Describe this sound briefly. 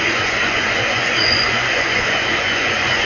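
Steady hiss and background noise from an EVP recording played back through a phone's speaker, with no voice on it during this gap between questions.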